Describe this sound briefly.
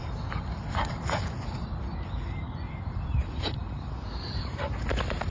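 Low steady rumble of wind and handling on a phone microphone, with a few soft clicks.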